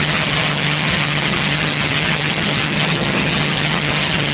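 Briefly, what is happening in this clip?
Thunderstorm: rain falling steadily throughout.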